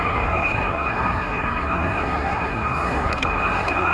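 Airbus A319 jet engines running at taxi power: a steady high whine in two tones over a low rumble.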